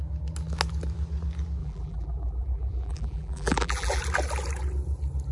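A largemouth bass splashing in the shallows as it is released by hand, a burst of water noise just after three and a half seconds in that lasts about a second. A low pulsing rumble runs underneath throughout.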